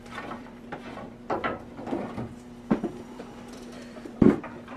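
Pieces of wood knocking and clattering as sticks are handled and pulled from a woodpile, with a heavier thump about four seconds in. A faint steady hum runs underneath.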